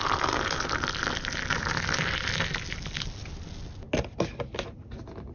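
Amazake, a fermented rice drink, pouring from a bottle into a glass tumbler: an irregular splashing pour that lasts about four seconds and tapers off, followed by a couple of light knocks.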